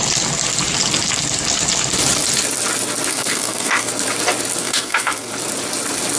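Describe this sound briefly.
Battered jackfruit patties deep-frying in hot oil in a pot: a steady dense crackle and sizzle of bubbling oil.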